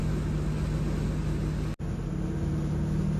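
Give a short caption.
Chevy C10 pickup's engine and road noise at highway cruising speed, heard from inside the cab as a steady drone.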